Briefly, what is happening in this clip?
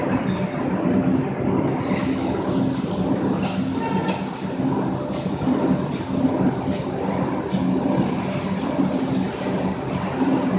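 Corrugated board line stacker and its belt conveyor running: a steady mechanical rumble with a low hum, and scattered short clicks and knocks.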